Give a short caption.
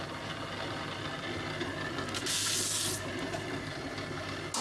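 Electric paper shredder switched on with a click, its motor running steadily.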